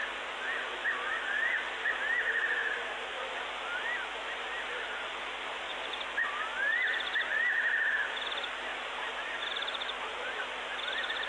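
A night bird calling three times: each call is a few rising whistles ending in a rapid run of notes, repeated about every five seconds. Short, evenly pulsed higher chirps come and go over a steady hiss.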